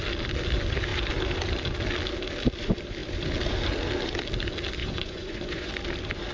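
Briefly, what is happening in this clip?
Wind buffeting the microphone while a gravel bike is ridden over rough ground, with steady tyre rumble and a few sharp knocks from bumps.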